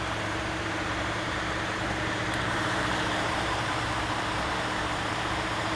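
Emergency vehicle engine idling: a steady low hum with a slow, regular throb underneath.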